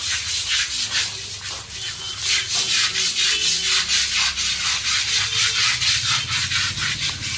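Rough scrubbing of an elephant's hide by hand: quick, repeated rasping strokes as the head and trunk are scoured during its bath.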